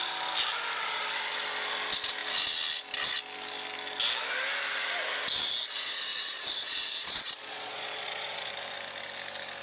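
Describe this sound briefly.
Angle grinder working metal: its motor tone sinks under load and recovers, with three louder stretches of grinding.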